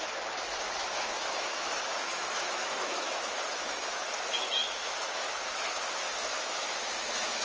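Steady rain falling, an even hiss, with vehicles passing on the wet street. A short high chirp about four and a half seconds in.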